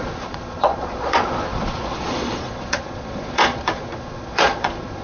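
About seven sharp clicks at irregular spacing, from pressing the HP 3465A multimeter's front-panel pushbutton switches and handling its test leads. The two loudest come about three and a half and four and a half seconds in.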